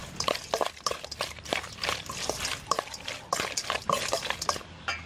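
Raw shrimp being mixed with seasonings in a stainless steel bowl with a spoon: irregular wet squishing and clicks of the spoon against the metal bowl, dying away near the end.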